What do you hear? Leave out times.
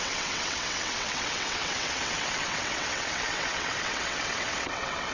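The diesel engine of an Atlas Copco XAS97 portable air compressor running steadily at idle.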